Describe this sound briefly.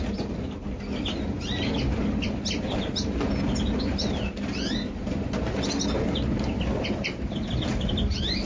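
A flock of canaries chirping and twittering, many short rising and falling calls overlapping.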